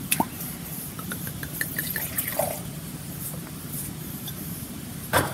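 Cork pulled from a wine bottle with a short click, then red wine poured into a stemmed glass in a faint trickle of small drips. A brief louder sound comes near the end.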